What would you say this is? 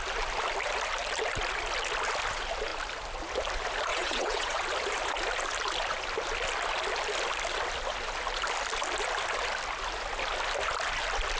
Soundscapes > Nature
FX River 05 Pans
Recorded at Jacobsburg State Park in PA.
babbling, brook, creek, flowing, river, water